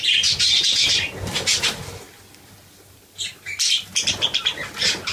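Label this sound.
budgie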